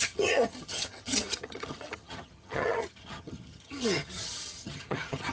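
A man groaning and gasping with effort, several short cries that drop in pitch, mixed with sharp knocks and scraping against wood.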